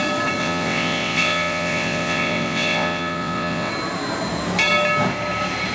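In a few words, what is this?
steam locomotive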